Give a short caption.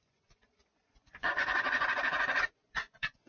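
A wooden chisel handle being shaped by hand.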